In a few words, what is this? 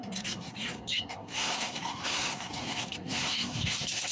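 plastic bag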